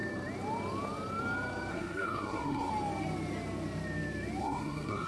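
Vehicle siren wailing in slow cycles, each rising over about a second and a half and falling over about two and a half seconds, twice through, with a second higher siren tone and low engine rumble underneath.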